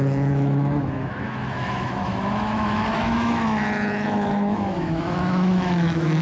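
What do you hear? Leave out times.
Engines of several bilcross race cars revving hard around the track, their notes climbing and dropping in steps as they accelerate and change gear.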